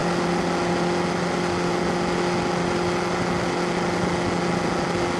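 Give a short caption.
Onboard sound of a Skip Barber Formula 2000 race car's 2.0-litre engine at full throttle.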